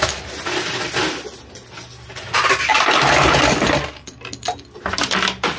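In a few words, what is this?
coin pusher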